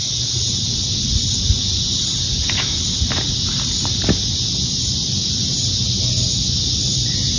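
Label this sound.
insect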